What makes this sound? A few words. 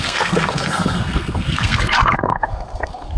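water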